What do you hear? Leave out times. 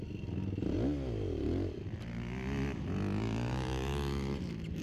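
2014 Yamaha YFZ450R's single-cylinder four-stroke engine revving hard under racing throttle, its pitch climbing and dropping over and over as the rider gets on and off the gas.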